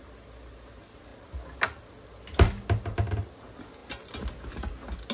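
A utensil clicking and knocking against the stainless steel inner pot of an Instant Pot while stirring ground meat as it browns. The loudest knock comes about two and a half seconds in, followed by a run of lighter clicks.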